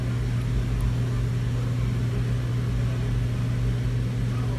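Steady low hum with a faint hiss, unchanging throughout.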